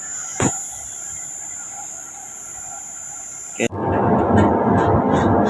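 Inverter-fed ADK brake motor on an NMRV 090 worm gearbox running, heard as steady high-pitched tones over a faint low hum, with a single sharp click about half a second in. About three and a half seconds in this gives way abruptly to a louder, even rushing noise.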